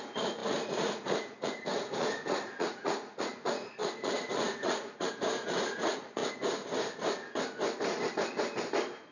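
Marching band's snare drums beating a steady march cadence, about three strokes a second, with the rattle of the snares; it fades out near the end.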